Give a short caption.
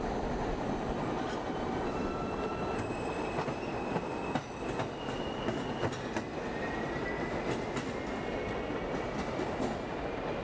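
New York City Subway trains running past, steel wheels clattering over rail joints and switches.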